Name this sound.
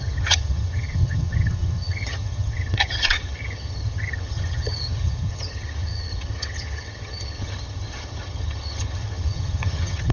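bird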